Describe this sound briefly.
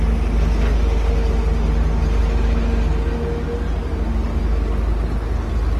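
Kobelco SK250 excavator's diesel engine running steadily under load as it digs and swings, its pitch shifting with the work.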